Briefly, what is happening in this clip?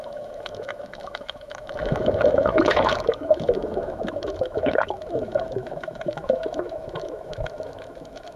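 Muffled underwater sound picked up by a camera beneath the surface: water gurgling and swishing over a steady low hum.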